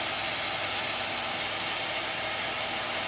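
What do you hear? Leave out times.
Steady hiss of coolant spraying from the nozzle of a CNC milling machine, over the machine's low running hum.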